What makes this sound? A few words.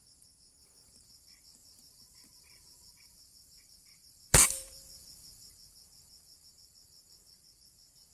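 air rifle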